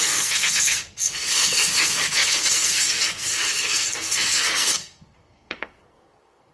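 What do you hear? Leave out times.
Pressurised spray hissing on carburetor parts during cleaning: two short blasts.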